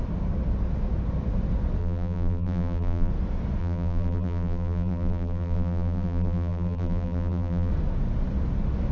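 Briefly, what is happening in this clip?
Scania S500 truck's engine and road noise heard from the cab while driving, a steady low rumble.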